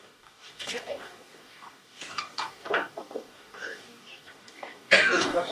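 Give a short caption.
Indistinct, low talk between a few people in a room, broken by short clicks and knocks of handling.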